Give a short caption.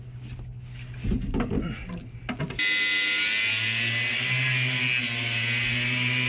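Scattered metallic knocks and clicks of hand work on the steel RV step mechanism.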